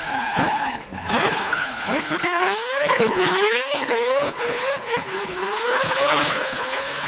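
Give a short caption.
Naturally aspirated, peripheral-ported 26B four-rotor Wankel engine of a Mazda RX-7 FD3S drift car, revving hard through a drift.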